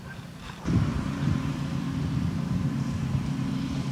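Skateboard wheels rolling on a concrete sidewalk: a steady low rumble that starts suddenly about a second in and holds at an even level.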